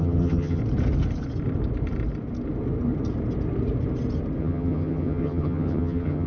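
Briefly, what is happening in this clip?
Car driving on a paved road, heard from inside the cabin: a steady low rumble of engine and tyre road noise.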